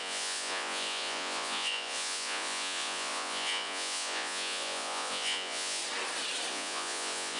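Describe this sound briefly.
VFS5000FS vertical form-fill-seal packing machine with its multihead weigher running: a steady mechanical hiss.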